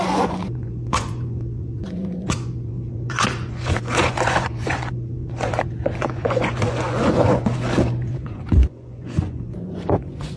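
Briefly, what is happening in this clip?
Hands packing a duffel bag and small cases: irregular rustling, scraping and crinkling with sharp clicks and knocks as items are picked up and set in place. A faint steady low hum runs beneath.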